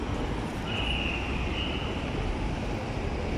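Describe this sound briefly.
City street ambience: a steady rumble of road traffic.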